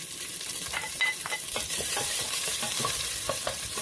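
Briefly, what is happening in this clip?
Garlic and onion frying in a stainless steel pot: a steady sizzling hiss, with a wooden spoon scraping and knocking against the pot as it stirs, in irregular sharp taps.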